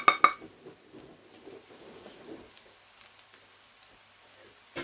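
A quick run of about five sharp taps with a brief metallic ring: a wooden spoon knocking ground spices off a tray into a stainless steel pot. Then a faint, steady sizzle of onions frying in oil, with a couple of light clicks near the end.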